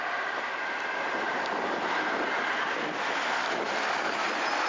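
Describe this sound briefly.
Dutch ambulance two-tone sirens alternating between a high and a low note.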